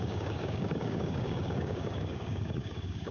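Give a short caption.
Motorcycle engine running steadily while riding.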